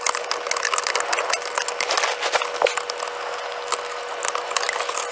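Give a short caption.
Scattered small clicks and taps of metal parts being handled as the finned rear heatsink panel of a Sony SL-C9 Betamax is worked back onto its chassis.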